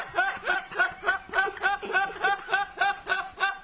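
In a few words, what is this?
laughter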